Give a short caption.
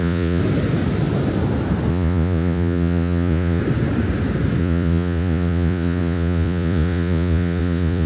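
Steady, continuous wash of ocean surf mixed with wind, an even hiss with no separate breaks or impacts.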